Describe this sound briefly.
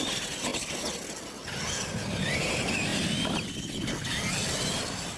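Two electric R/C monster trucks launching and racing side by side on dirt.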